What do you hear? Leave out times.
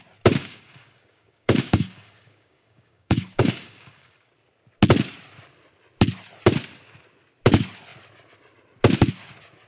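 Kimbolton Fireworks 'Blockbuster' shot tube battery (a firework cake) firing.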